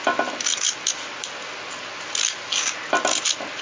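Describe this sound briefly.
Flint striker rod raked with a steel striker again and again in short, sharp scrapes, some single, some in quick clusters of several, with short pauses between, as the striker tries to throw sparks onto tinder.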